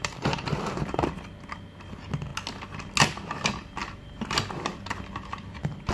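Hard plastic toy being handled and knocked about on a leather seat: irregular clicks and taps, the loudest about three seconds in.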